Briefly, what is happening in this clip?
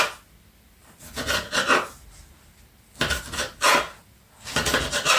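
Kitchen knife slicing through rolled tubes of pastry dough on a work surface: a series of about ten short scraping cuts with brief pauses between them.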